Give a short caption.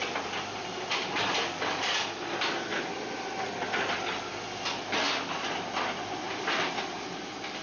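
Hitachi EX120 hydraulic excavator at work: its diesel engine runs steadily under load with a hydraulic hiss. Over it come repeated, irregular scrapes and clanks as the steel bucket drags and knocks through the soil.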